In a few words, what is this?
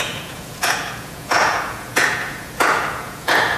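clapping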